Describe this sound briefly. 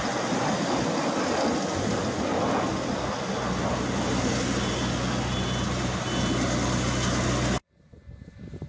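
Farm tractor and round baler engines running steadily and loudly.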